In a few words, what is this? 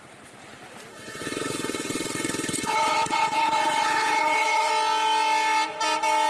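train horn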